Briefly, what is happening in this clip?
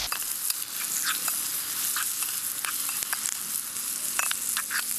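Mutton liver pieces frying with onions and green chillies in a metal pot, sizzling steadily, while a spoon stirs them with scattered clicks and scrapes against the pot.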